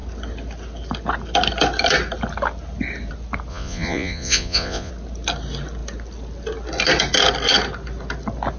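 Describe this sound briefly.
Ice cubes clinking and rattling against a glass tumbler as an iced latte is stirred with a straw.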